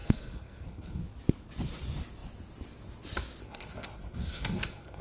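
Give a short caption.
A small dog sniffing at a biscuit in short, hissy breaths, with a few light clicks and knocks scattered among the sniffs.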